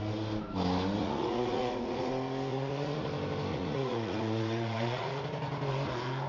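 SUV engine revving hard at full throttle on a dirt rough-truck course: the pitch climbs about half a second in and holds high, dips briefly past the middle, rises again, then falls near the end.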